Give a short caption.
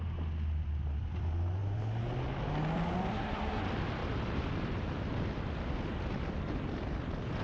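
Onboard sound of a drift car's engine revving hard.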